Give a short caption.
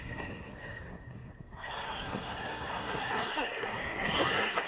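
Losi Lasernut U4 radio-controlled truck's brushless electric motor and drivetrain whining in repeated throttle bursts, the pitch rising as it accelerates and dropping away between bursts. There are about five bursts.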